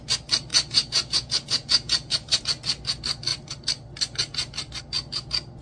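Knife scraping the burnt surface off a slice of toast in quick, even strokes, about five a second, with a brief pause about four seconds in.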